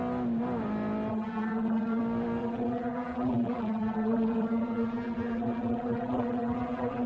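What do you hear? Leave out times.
K24 four-cylinder engine of a Honda Integra DC2 Type R heard from inside the cabin, running at high, fairly steady revs that climb slowly.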